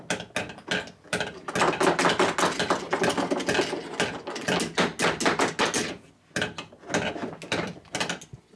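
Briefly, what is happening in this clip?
Ratchet clicking from the hand crank of a toy wooden-railway crane (Cranky the Crane) being turned, with scattered clicks and knocks of toy pieces being handled.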